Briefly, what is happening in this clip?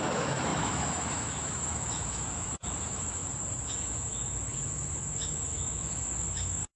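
Insects buzzing steadily at one high pitch over a low background rumble, broken by three brief dropouts.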